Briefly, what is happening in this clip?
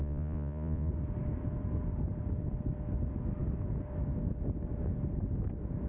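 Steady rumble of travel along a highway at constant speed, with wind on the microphone and a faint steady hum running through it.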